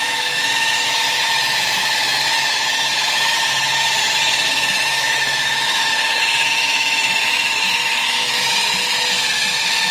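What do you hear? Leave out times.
Electric rotary polisher with a wool buffing pad running steadily while it polishes the metal side of a flatbed tow truck, a constant motor whine.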